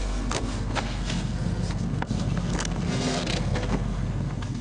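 Handling noise from a hand-held camera: rubbing, scraping and knocking against clothing and the car's interior as a man climbs out of a car seat, over a steady low rumble.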